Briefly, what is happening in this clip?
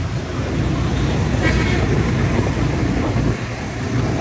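Motorcycle engine running while riding in road traffic, with road and wind noise.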